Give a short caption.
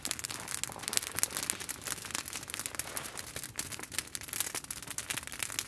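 Small wood campfire crackling, with a steady run of irregular sharp pops.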